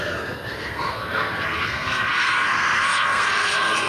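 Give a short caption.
Freewing Avanti model jet's 80 mm WeMoTec Midi Evo electric ducted fan running at high power in flight: a steady whine over a rush of air.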